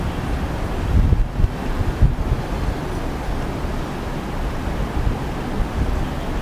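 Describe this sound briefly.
Wind buffeting the microphone.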